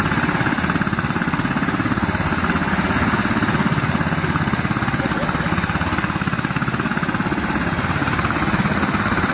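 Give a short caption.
Black Hawk helicopter running on the ground before takeoff: its twin turboshaft engines and turning main rotor make a loud, steady, rapidly pulsing chop.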